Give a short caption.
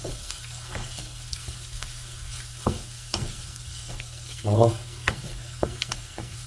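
Shiitake mushrooms, onion and carrot sizzling steadily as they are stir-fried in a nonstick frying pan, with a wooden spatula scraping and tapping the pan in irregular clicks over a steady low hum.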